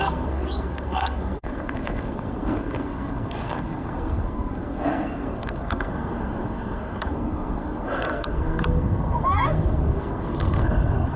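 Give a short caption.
Outdoor ambience of a walk along a rural path: a steady low rumble and hiss, faint voices, and scattered short chirps and clicks, with no single sound standing out.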